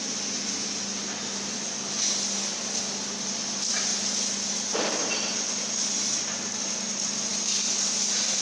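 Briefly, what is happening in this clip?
Workshop ambience: a steady machine hum under a constant high hiss.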